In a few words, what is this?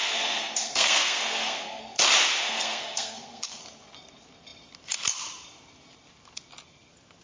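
rifle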